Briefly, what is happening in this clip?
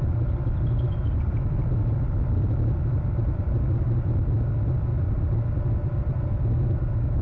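Steady low outdoor rumble.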